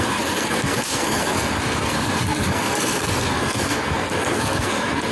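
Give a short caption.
Clear plastic wrapping rustling and crinkling as it is peeled off a small toy instrument by hand, over a steady background whoosh like a room fan or air conditioner.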